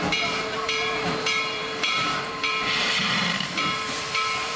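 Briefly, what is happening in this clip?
Steam locomotive No. 734 working.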